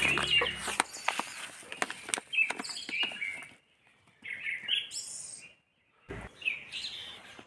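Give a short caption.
Small birds chirping in short, repeated notes, on and off, with a faint low hum underneath.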